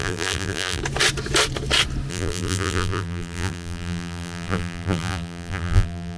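Hand-twisted salt mill grinding salt crystals into a steel bowl, short rasping strokes about three a second that stop about two seconds in. A few light clicks and a soft knock follow near the end.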